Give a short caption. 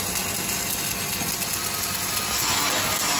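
Stick (shielded metal arc) welding on steel plate: the electrode's arc crackles and sizzles steadily, with frequent sharp pops.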